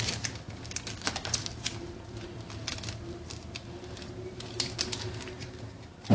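Light, irregular clicks and ticks of small paper sachets of baking powder being handled, opened and emptied into a stainless-steel mixing bowl of egg batter.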